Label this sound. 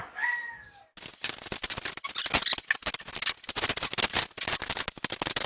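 tool clatter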